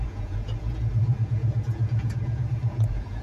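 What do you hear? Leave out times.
1978 Chevrolet C10 pickup's engine running steadily, heard from inside the cab.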